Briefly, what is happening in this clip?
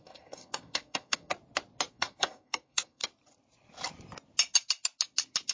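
Claw hammer tapping a steel chisel into the rusted metal sleeve of a sword handle.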